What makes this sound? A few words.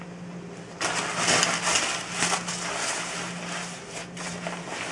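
shower cap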